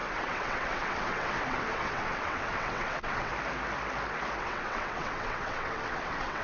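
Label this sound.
audience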